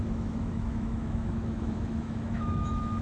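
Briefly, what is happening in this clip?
Diesel engine of a Kobelco SK210 excavator running.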